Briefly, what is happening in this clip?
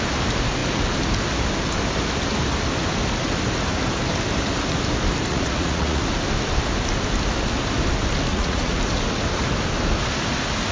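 Mountain river running high and fast with snowmelt, its whitewater rapids rushing steadily over boulders.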